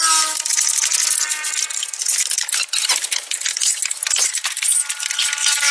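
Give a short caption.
Steel tie wire being twisted around rebar with a hand tool: a run of light metallic clicks, scrapes and rattles.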